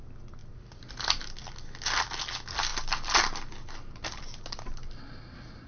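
A football trading-card pack's wrapper crinkling and being torn open by hand, in a run of loud crackling rips over a couple of seconds and then two shorter crackles.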